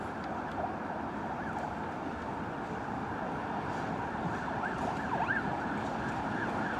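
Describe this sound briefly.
Diesel locomotive approaching, its engine drone growing steadily louder throughout, with a sustained rapid flutter in the mid-range.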